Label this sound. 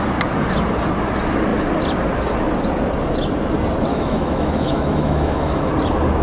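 bird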